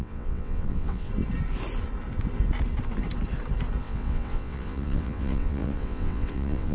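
Wind buffeting the microphone and tyre rumble from an electric bike being ridden, a low, uneven rumble with a short high hiss about two seconds in.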